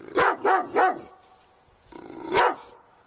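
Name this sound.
dog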